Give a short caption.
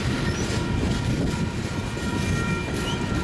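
Loaded coal hopper cars of a long freight train rolling past: a steady rumble and clatter of wheels over rail joints. A thin, high wheel squeal comes and goes on top of it.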